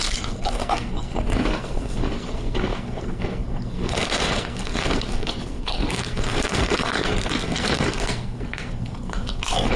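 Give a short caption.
Ruffles ridged potato chips bitten and crunched close to the microphone.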